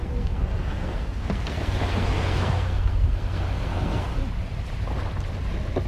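Wind buffeting the microphone over the wash of surf, swelling louder around the middle.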